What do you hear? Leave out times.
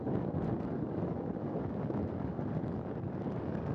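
Wind buffeting the microphone over the steady rumble of a vehicle driving along a road.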